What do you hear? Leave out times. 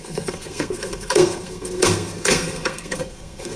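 Small scattered clicks and taps of a screwdriver working the screws of a plastic screw terminal block while a wire is fitted.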